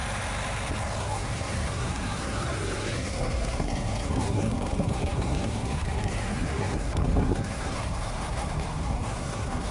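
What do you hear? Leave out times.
1982 Honda CBX's air-cooled inline-six engine idling steadily, with a steady high whine running over it. It is a new-old-stock engine running like new after 32 years of storage.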